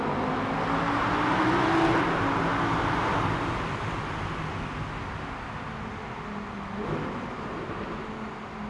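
Audi R8 V10 Plus's naturally aspirated V10 under hard acceleration, heard from inside the cabin. The engine note climbs in pitch and loudness to a peak about two seconds in, then settles lower and fades gradually as the car eases off.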